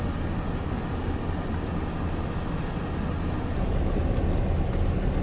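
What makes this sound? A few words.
car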